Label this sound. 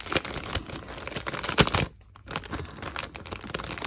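plastic bag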